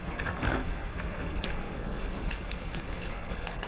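A bundle of dried thyme and bay leaves handled and crumbled between the fingers: faint, scattered dry crackles and rustles, with a few sharper ticks about a second in and near the end.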